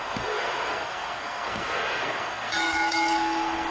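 Steady arena crowd noise with two soft thumps in the first half, then a ring bell struck several times in quick succession about two-thirds of the way in, ringing on for over a second: the bell signals the end of the match after the pinfall.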